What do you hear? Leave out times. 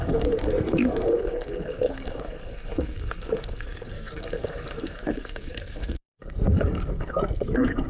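Muffled gurgling and sloshing water around a camera held underwater.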